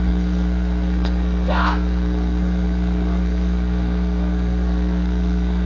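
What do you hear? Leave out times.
Loud, steady electrical hum with a buzz of many evenly spaced overtones, unchanging throughout, that swamps the room sound.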